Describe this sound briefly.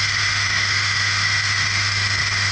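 Brass pressure relief valve on a pressurised solar water heater tank, opened by hand and hissing steadily as it vents pressure from the tank, with a steady low hum underneath.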